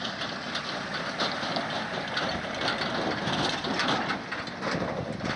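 Land Rover Defender driving slowly past close by, towing a twin-axle trailer over a rough stubble field: a dense crunching with many small clicks from the tyres and trailer, over the low running of the engine.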